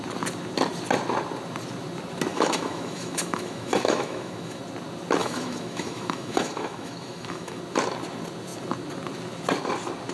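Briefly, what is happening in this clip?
Tennis rally on a hard court: a racket striking the ball sharply.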